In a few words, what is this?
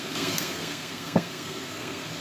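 frying food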